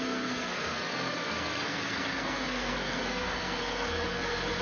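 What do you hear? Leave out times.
2006 Mercedes-Benz B-Class (W245) four-cylinder petrol engine just after a cold start, its throttle body and MAP sensor freshly cleaned.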